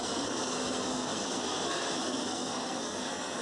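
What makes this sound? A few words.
rushing noise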